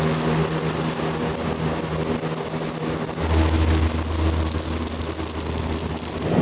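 Electric floor fan running steadily, its motor humming under a rush of air as it blows onto the wood fire stacked around a barrel roaster to drive the flames. A deeper rumble joins about three seconds in, and the fire's rushing noise grows louder near the end.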